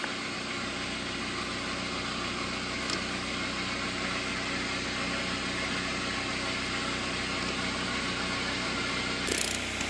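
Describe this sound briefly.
Electric motor spinning a rebuilt Triumph Spitfire single-rail gearbox on a test bench, a steady mechanical hum and whir.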